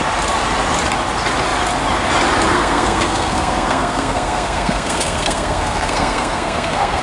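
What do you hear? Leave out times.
Class 313 electric multiple unit pulling away from the station.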